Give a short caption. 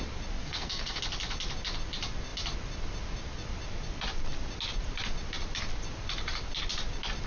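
Computer keyboard typing in two runs of quick keystrokes.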